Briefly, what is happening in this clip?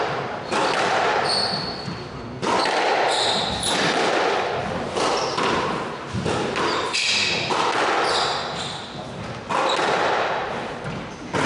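Squash rally.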